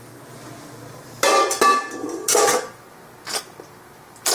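Dishes being washed in a kitchen sink: ceramic mugs and a bowl clink and knock together. A cluster of sharp, briefly ringing clinks comes about one and a half seconds in, followed by a few fainter clicks.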